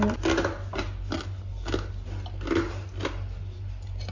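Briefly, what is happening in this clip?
A chef's knife sawing through the crisp crackling of a roast pork, the hard rind crunching and cracking in a quick run of small snaps and clicks.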